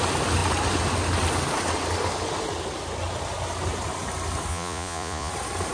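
Tour boat's engine running with a steady low hum, under the constant rush of water past the hull.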